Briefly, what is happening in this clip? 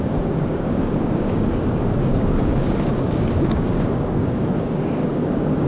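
Fast, churning river water rushing steadily.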